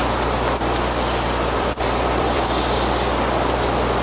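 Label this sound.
songbird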